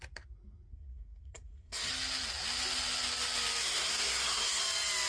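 Power drill-driver spinning a long screw into the plastic case of a cordless tool battery pack. After a few light clicks, the motor starts about one and a half seconds in and runs steadily, its pitch slowly falling as the screw drives home.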